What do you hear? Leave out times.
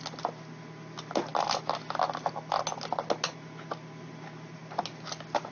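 Dog nosing and pushing at an Aikiou plastic puzzle feeder: irregular clicks and clatter of the hard plastic parts and treats rattling inside.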